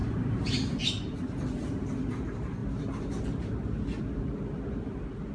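A bird chirping, two short high chirps about half a second in, over a low steady background rumble.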